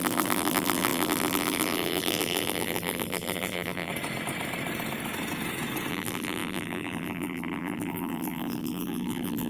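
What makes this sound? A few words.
motorcycle engine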